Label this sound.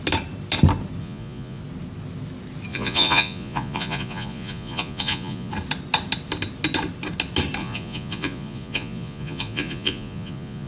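hand tools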